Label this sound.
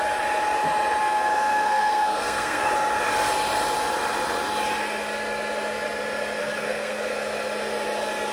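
hair dryer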